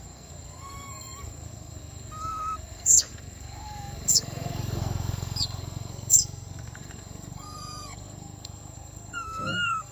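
Long-tailed macaques calling: short arching coos and several sharp, high, falling squeaks, the loudest about three and six seconds in. A steady faint high whine runs underneath.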